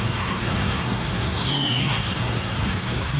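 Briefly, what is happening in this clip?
Steady high-pitched insect drone over a low outdoor rumble.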